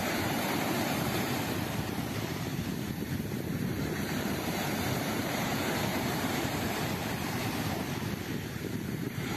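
Sea surf: small waves breaking and washing up the beach in a steady rush.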